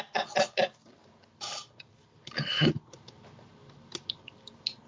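A man's speech trails off within the first second, followed by two short breathy noises and then a scatter of faint, light clicks over a faint steady hum.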